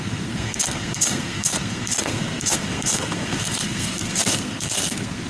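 Ferro rod struck again and again with a steel striker into a tinder nest of birch bark and dry leaves: a quick, irregular run of short rasping scrapes, about two a second, starting about half a second in.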